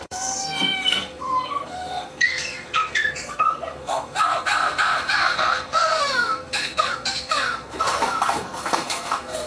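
High-pitched squeaky voices squealing in many short rising and falling calls, sparse at first and busier from about three and a half seconds in, over a faint steady hum.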